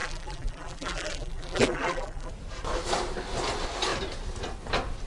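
Draw knife scraping and peeling bark off a live-edge slab: a string of short, irregular rasping strokes as the blade works under the bark.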